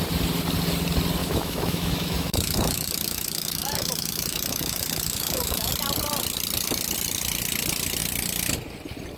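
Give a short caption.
A small boat's engine running steadily under way, with water rushing past the hull.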